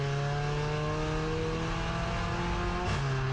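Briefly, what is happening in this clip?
Mercedes-AMG CLA45 race car's turbocharged four-cylinder engine heard from inside the car at racing pace.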